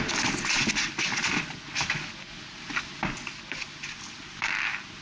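Light clicks and taps on a hard floor: shuffling feet in the first second and a half, then a few single taps and a short, louder clatter near the end as a game of jacks is played on the floor.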